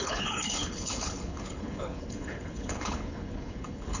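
A home-made video playing through a tablet's small speaker. A brief high-pitched voice rises and falls in the first second, then scattered light clicks and taps follow.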